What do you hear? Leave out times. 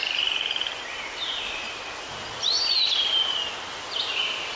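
Birds chirping and singing in short repeated phrases of high sliding whistles.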